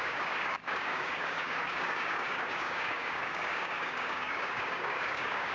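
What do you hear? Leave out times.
Audience applauding steadily.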